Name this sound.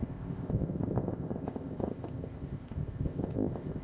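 bridge machinery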